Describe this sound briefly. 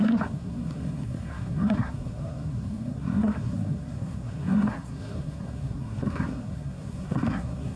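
American bison bull bellowing in the rut: a series of about eight short, deep bellows.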